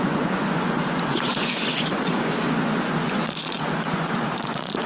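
Spinning fishing reel being cranked as a hooked line is brought in: faint scattered clicks and short high ticks over a low steady background.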